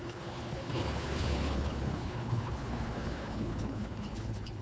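A road vehicle passing close by: engine and tyre noise swell to a peak about one and a half seconds in, then fade away. A sharp click near the end.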